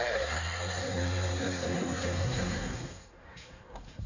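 Random orbit sander running steadily on pine, sanding joints smooth and flush: a steady motor hum with a hiss of sandpaper on wood. It starts abruptly just after the start and winds down about three seconds in.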